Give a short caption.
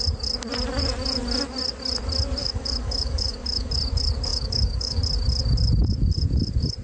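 Honeybees humming around an open hive.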